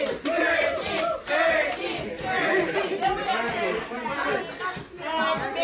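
Several people talking over one another: lively group chatter that continues throughout.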